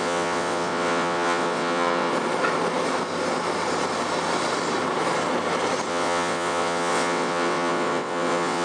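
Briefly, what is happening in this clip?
Liebherr R 954 B demolition excavator's diesel engine running under load, with a continuous din of crunching, grinding and metal scraping as its demolition attachment tears into a building's roof structure.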